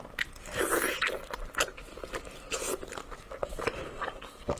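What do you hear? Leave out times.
Close-miked wet eating sounds of braised pork belly: sticky chewing, smacking and slurping with many sharp clicks, and louder squelching bursts as gloved hands tear the soft, fatty pork apart.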